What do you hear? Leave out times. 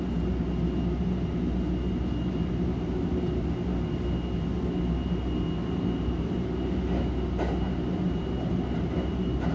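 Running noise inside a Kintetsu 1220 series electric train with Hitachi GTO-VVVF control: a steady rumble of wheels on rail at speed with a thin steady high tone.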